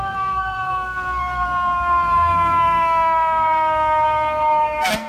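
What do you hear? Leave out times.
FDNY fire truck siren sounding, its pitch falling slowly and steadily throughout, over the low rumble of traffic.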